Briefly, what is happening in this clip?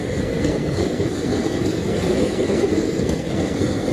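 ALCo WDG3A diesel locomotive passing close.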